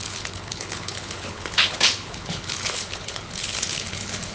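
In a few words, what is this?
plastic wrap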